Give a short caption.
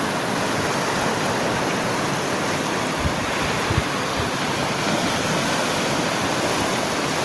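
Ocean surf breaking and washing in among rocks.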